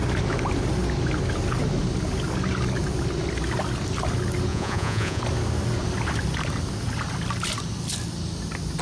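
A hand stirring and swishing soapy water in a plastic washtub, mixing liquid detergent concentrate in until it is evenly dissolved. Steady sloshing with many small splashes and ticks, gradually getting quieter.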